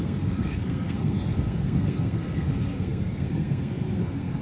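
Airliner landing rollout heard from inside the cabin: a steady low rumble of the aircraft rolling down the runway after touchdown.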